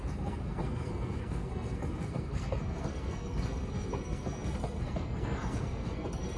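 Container freight train's wagons rolling past close by: a steady, loud rumble of steel wheels on the rails, with repeated clacks as the wheels cross rail joints.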